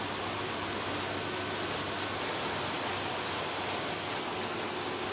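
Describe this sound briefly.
Heidelberg Speedmaster sheet-fed offset printing press running: a steady, even machine noise with a faint low hum.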